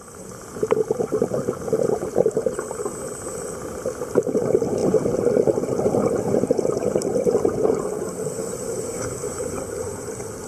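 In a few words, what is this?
scuba bubbles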